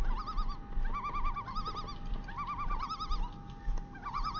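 Strong wind buffeting the microphone with a heavy, uneven rumble, while a bird chirps in short, rapid trills repeated about twice a second, some higher and some lower.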